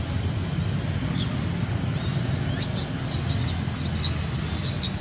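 High, sliding squeaks from a baby long-tailed macaque: a couple about half a second in, then a quick run of them from about three seconds on, over a steady low rumble.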